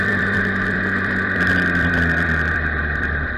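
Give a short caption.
Dream 160 pit bike's single-cylinder four-stroke engine: revving up.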